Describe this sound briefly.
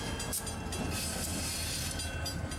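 EMD GP40-2 diesel locomotive sounding its horn.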